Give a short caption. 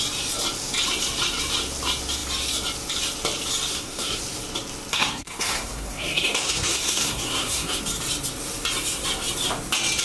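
A metal spatula scrapes and clatters against a large wok as chicken, shredded cabbage and rice are stir-fried, over a steady sizzle of frying food, with many quick knocks of the spatula on the pan.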